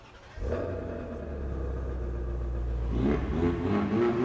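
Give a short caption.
Ford Mustang 2.3 EcoBoost's turbocharged four-cylinder engine, heard through a tuned exhaust fitted with a vacuum valve.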